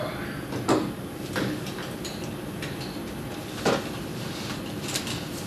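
A few small, sharp clicks and taps as a screwdriver and a tiny screw are worked against a hard drive's metal casing, trying to get the screw through a small hole.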